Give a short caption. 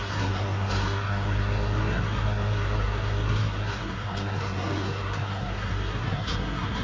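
Kubota M5660SU tractor's diesel engine running steadily as it drives across the field with its loader forks raised, with a few sharp knocks and clanks along the way.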